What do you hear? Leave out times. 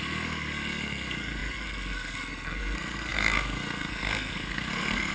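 KTM dirt bike engine revving up and down while riding over rough rocky ground, with the bike clattering and several sharp knocks from the terrain.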